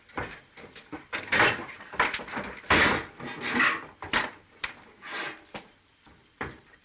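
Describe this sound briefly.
Rapid revolver gunfire in a shootout.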